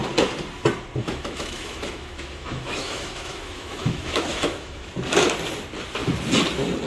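Scattered soft footsteps and knocks on a wooden floor in a small room, coming irregularly a few times a second at most.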